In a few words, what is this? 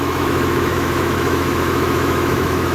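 tractor engine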